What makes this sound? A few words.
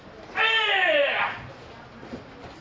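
human voice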